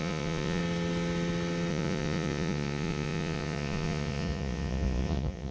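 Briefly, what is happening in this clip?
Mosquito Air ultralight helicopter's engine and rotors running at lift-off power: a steady pitched drone.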